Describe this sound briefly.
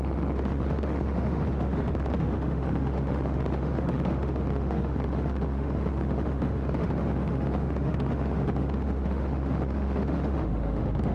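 Loud, steady in-flight cockpit noise of a light aircraft.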